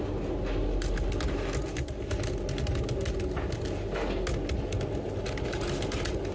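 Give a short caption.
Typing on an Apple MacBook laptop keyboard: irregular soft key clicks.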